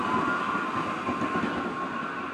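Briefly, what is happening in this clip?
Bombardier R62A subway train pulling out, its motor whine rising in pitch as it gathers speed, with the wheels clacking over rail joints.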